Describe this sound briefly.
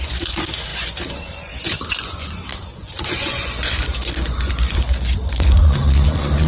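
Small clicks and rattles of a plastic ECU wiring connector and a metal probe pin handled in gloved hands.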